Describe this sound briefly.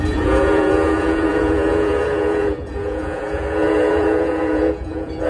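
Steam locomotive whistle blowing a chord of several notes: two long blasts, a short one and another long one, the pattern of a grade-crossing whistle signal. A low rumble from the moving train runs underneath.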